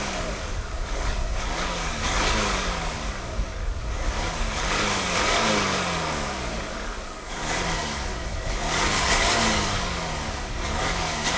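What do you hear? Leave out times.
A few clicks and a low hum.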